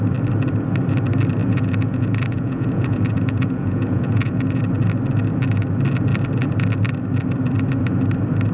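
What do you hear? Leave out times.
Jet airliner cabin noise in cruise: a steady, even drone of engines and airflow, heaviest in the low pitches.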